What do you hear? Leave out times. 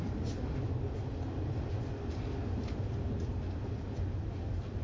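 Yelahanka–Kacheguda Express (17604) passenger train running on the track: a steady low rumble with faint clicks and rattles scattered through it.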